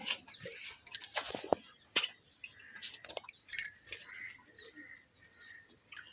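Cow being milked by hand into a steel pot: scattered short squirts and clinks against the metal, the sharpest about three and a half seconds in, over a steady high insect drone.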